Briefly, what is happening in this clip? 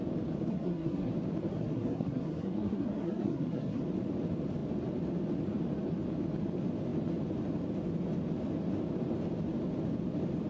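Boeing 737 jet engines and airframe heard from inside the passenger cabin as the plane rolls along the runway: a loud, even rumble that holds steady without rising or falling.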